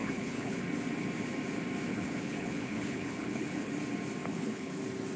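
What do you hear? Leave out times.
Automatic car wash tunnel machinery running steadily: a low mechanical hum with a faint steady whine over it, as the cloth mitter curtains and brushes work over a vehicle.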